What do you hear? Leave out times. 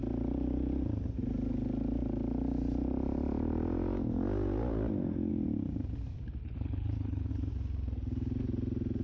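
Dirt bike engine running as it is ridden, the revs rising and falling with the throttle.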